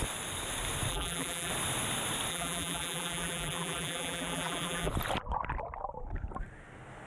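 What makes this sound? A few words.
waterfall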